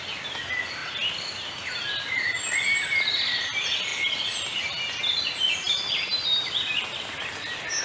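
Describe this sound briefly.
Dense chorus of many birds calling at once: short, high chirps and trills overlapping throughout, over a faint outdoor hiss.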